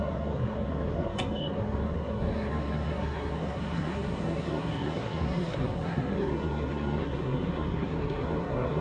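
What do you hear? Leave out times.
Mini excavator's diesel engine running steadily under working load during digging, with a high tone in its sound swelling and fading as it works.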